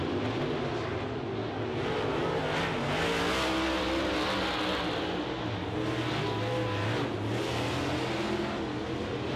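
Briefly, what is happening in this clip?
Dirt late model race car V8 engines running around a dirt oval during hot laps, the engine pitch rising and falling as the cars go around.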